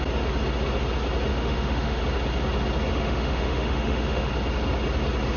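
Vacuum truck's engine running at a steady speed, a constant low drone.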